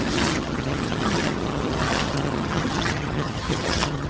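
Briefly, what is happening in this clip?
Small waves washing in over a shingle beach, with wind buffeting the microphone.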